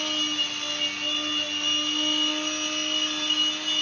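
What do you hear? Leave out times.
Electric plunge router with an 8 mm straight bit cutting a rebate along a wooden snooker-cushion capping.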